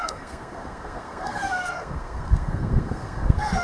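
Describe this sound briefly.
An animal calling over and over.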